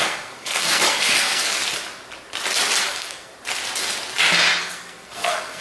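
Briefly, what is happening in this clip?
Unboxing handling noise: a clear plastic accessory bag of cables crinkling and rustling, and the metal panels of a Jonsbo N2 NAS case scraping as they are handled.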